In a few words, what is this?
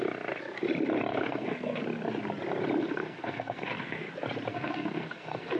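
lion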